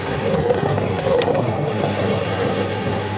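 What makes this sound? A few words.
wood lathe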